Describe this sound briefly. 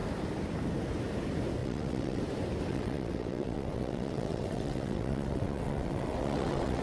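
Sea surf washing against a rocky shore, with wind rumbling on the microphone.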